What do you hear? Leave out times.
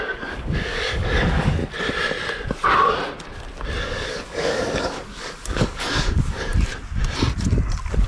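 A scrambler's heavy breathing and grunts of effort, with scuffs and knocks of hands and boots on rough rock.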